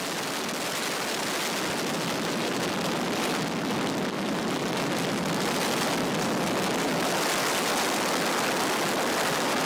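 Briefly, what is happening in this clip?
Wind rushing over the microphone of a flex-wing ultralight trike in flight: a steady, even rushing noise that grows gradually louder.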